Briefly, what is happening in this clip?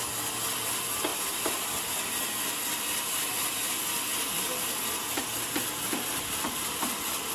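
Band sawmill blade cutting lengthwise through a huge trembesi (rain tree) log: a steady hissing rasp with scattered clicks and knocks.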